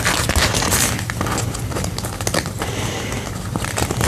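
Clear plastic zip pockets of a cash-envelope binder crinkling and rustling as banknotes are slid and handled inside them, with a few light clicks. The handling is busier near the start and end and quieter in the middle.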